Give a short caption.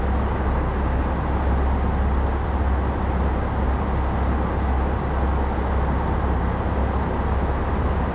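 Diesel railcar engine idling at a station platform, a steady low rumble.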